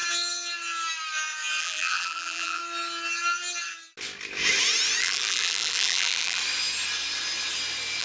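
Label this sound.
power tools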